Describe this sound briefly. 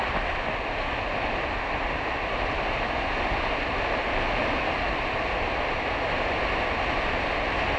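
Steady hiss of wheels rolling at speed over wet asphalt, mixed with wind rushing past the microphone.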